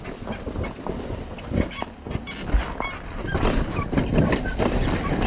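Two-stroke enduro dirt bike engine running at low revs over rough rocky ground, with irregular knocks and clatter from stones and the bike, and wind on the microphone.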